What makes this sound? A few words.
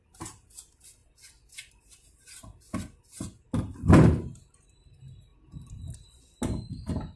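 paintbrush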